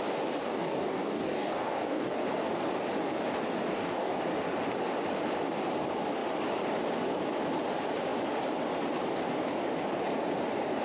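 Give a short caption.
Fast-flowing river water rushing steadily over rocks, a constant even roar.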